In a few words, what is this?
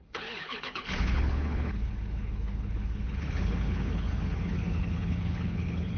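pickup truck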